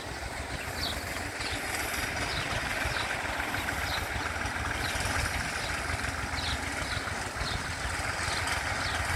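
IMT 558 tractor's diesel engine running steadily under load as it pulls a three-furrow plough. Short high chirps recur throughout.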